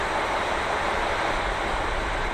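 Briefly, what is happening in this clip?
KiHa 261 series 0 diesel multiple unit pulling out of a station, its diesel engines working up through the notches with the rumble of wheels on rail.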